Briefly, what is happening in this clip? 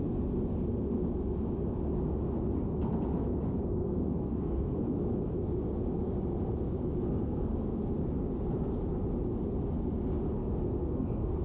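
Steady, loud rumble of a London Underground 1973 stock train running through a tunnel, heard inside the carriage: wheels on rail and running gear.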